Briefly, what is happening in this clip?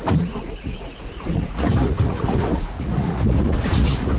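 Wind buffeting the microphone and water slapping against a small boat's hull, coming in irregular deep surges.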